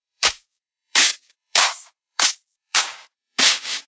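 Clap and snare one-shot samples from a techno and house sample library, previewed one after another. There are six separate hits about two-thirds of a second apart, each a different sample with a short, bright, noisy tail, and dead silence between them.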